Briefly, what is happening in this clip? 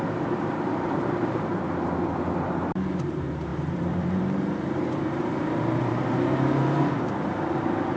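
Honda Freed+ Hybrid cruising on the road, with a steady rush of road and drivetrain noise.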